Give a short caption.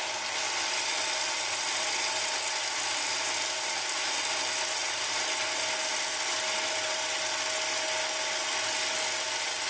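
Mini lathe running while turning a brass rod: steady motor and gear whine with machining noise.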